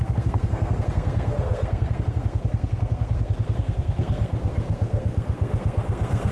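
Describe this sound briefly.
Motorcycle engine running steadily under way, heard from the rider's seat, with a low, rapid, even pulse.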